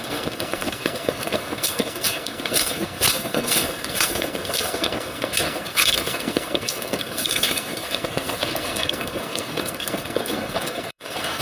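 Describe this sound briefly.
A long knife chopping through leafy plant stems.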